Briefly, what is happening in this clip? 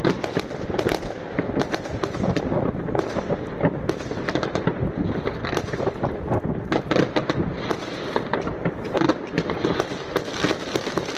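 Many fireworks going off at once across a neighbourhood: a continuous dense crackle of bangs, pops and shell bursts.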